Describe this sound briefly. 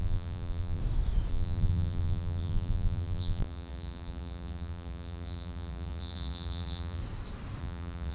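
Steady, high-pitched insect chorus.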